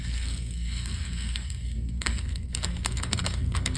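Tiny round diamond-painting drills poured from a plastic baggie into a plastic tray: a soft rushing patter for about three seconds, then scattered sharp light clicks as more drills drop in.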